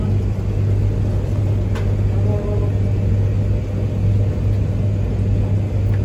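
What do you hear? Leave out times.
Steady low hum of laundromat machines running, with scattered light clicks and knocks as clothes are pulled from the dryer drums.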